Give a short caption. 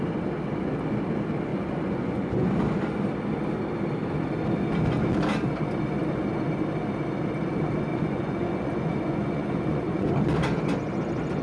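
Road noise and rattling inside the cabin of a Chevrolet Chevette being towed behind a pickup: a steady rumble with a few sharp knocks.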